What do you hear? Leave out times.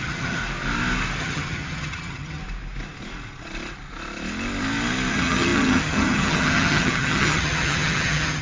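Dirt bike engine under way on a rough dirt trail, heard from the bike itself: it repeatedly revs up through the gears in stepped rising climbs and eases off between them.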